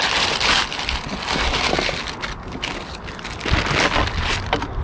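Clear plastic bags of small parts crinkling and rustling irregularly as they are handled and opened.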